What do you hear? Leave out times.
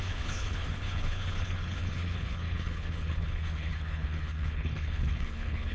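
Motorcycle engine running while the bike is ridden at low speed, over road and wind noise.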